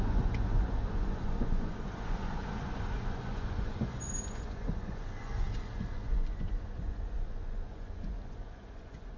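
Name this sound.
car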